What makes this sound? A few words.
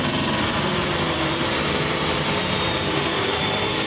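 car engine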